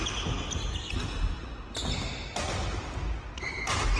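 Badminton doubles rally: rackets hit the shuttlecock and shoes squeak and thud on the wooden court floor, echoing in a large sports hall. There is a heavier thump near the end.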